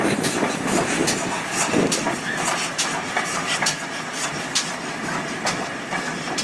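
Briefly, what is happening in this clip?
A train of passenger coaches passes at low speed, its wheels clicking and clattering irregularly over the rail joints.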